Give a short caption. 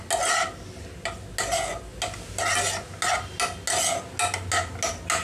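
Metal spoon scraping and clinking against a nonstick frying pan, stirring cashew pieces and raisins as they fry in ghee, with a light sizzle underneath.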